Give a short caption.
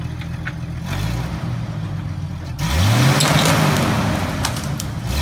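Jeep engine revving up and falling back again and again under load as it pulls a dead oak trunk on a tow strap. A louder stretch of revs.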